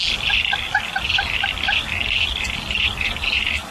Soundscapes > Nature
AMBBird AMBSwmp Frogs Waterfowl BlackSwans
Ambient sounds of Frogs, water flown and Black Swans in an urban wetland around midday on a warm and overcast winters day. Processed in Reaper with iZotope noise reduction to remove distant traffic sounds.
ambient, waterfowl, field-recording, frogs, soundscape, ambience, atmosphere, wetlands, urban, swans